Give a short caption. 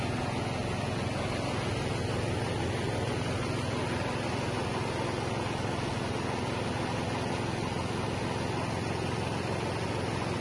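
Small engine running steadily under load, driving a mini rice mill that is milling paddy straight into rice and bran.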